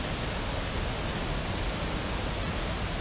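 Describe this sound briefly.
Steady rushing of water: a creek and waterfalls running through a narrow stone gorge, an even, unbroken wash of sound.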